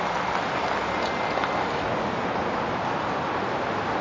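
Steady outdoor hiss: an even wash of noise with no distinct events.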